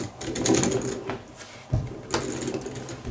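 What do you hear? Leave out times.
Plastic K'nex parts clicking and rattling as a built K'nex model is handled and turned on a wooden table.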